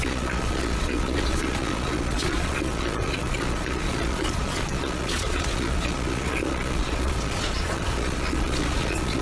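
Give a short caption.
A person chewing and biting breaded chicken nuggets and French fries up close, with soft mouth noises and small crunches and clicks scattered throughout. A faint steady high whine runs underneath.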